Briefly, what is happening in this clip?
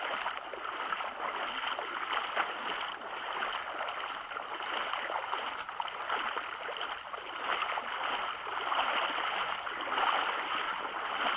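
Steady rush and crackle of water and spray along the hull of a radio-controlled boat running across a river, heard from a camera on board.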